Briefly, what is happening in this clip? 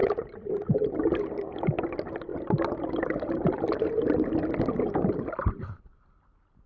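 Underwater water noise picked up by a diving action camera.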